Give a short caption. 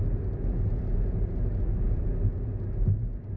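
Steady low rumble of a car driving along an open road at speed: engine and tyre noise.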